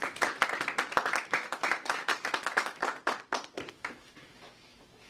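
Small audience clapping, the separate claps distinct, dying away just after three and a half seconds in.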